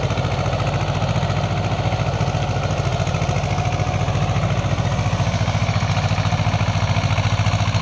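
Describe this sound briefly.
Eicher 364 tractor's two-cylinder, air-cooled diesel engine running steadily under load while driving a seven-foot rotavator through the soil.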